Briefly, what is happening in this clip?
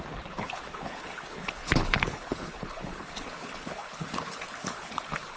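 Shallow rocky creek running over stones, with the footsteps of hikers knocking on the rocks as they cross.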